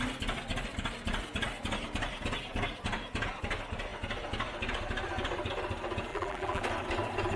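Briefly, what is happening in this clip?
Three Rumely OilPull 16-30 two-cylinder tractor engines belted together and running under load on a pony brake, with a steady, even exhaust beat.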